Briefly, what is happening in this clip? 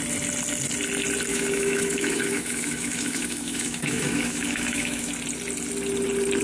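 Dried fish sizzling in hot cooking oil in a pan.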